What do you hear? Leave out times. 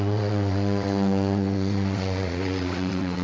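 Single-engine agricultural spray plane flying low overhead.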